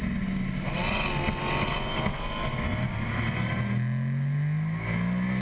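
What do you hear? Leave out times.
Inline-four sport bike engine ridden at highway speed, heard from on the bike with wind rush over it; the engine note climbs and drops several times with throttle and gear changes.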